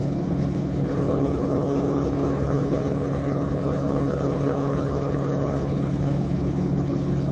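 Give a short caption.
Ultralight aircraft engine running steadily at cruise power in flight, a constant drone with wind noise.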